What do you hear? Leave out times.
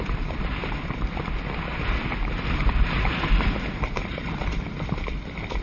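Wind rumbling on the microphone of a camera carried on horseback.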